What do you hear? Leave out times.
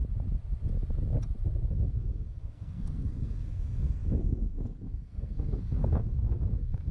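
Low, gusty rumble of wind buffeting the microphone, surging and easing, with small scattered clicks and rustles from hands handling wires and terminal connectors.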